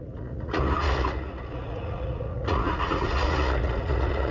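Race car engine starting about a second in, catching and running on, then picking up again a couple of seconds later as it is given throttle.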